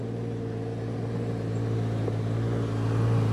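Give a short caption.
Off-road SUV's engine pulling up a gravel track, growing steadily louder as it approaches, with tyre and gravel noise as it comes close.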